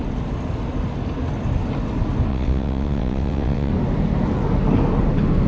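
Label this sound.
traffic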